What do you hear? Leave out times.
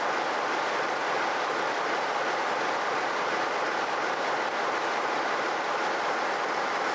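Diesel locomotive running steadily and loudly.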